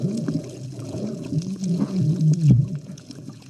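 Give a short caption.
Muffled water sloshing and gurgling around a camera in the water, in uneven surges.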